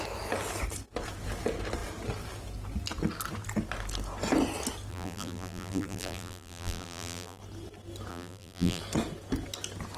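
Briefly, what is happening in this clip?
Two people eating rice and chicken curry by hand from stainless steel plates: chewing and fingers squishing and scooping rice, in irregular short noises over a steady low hum.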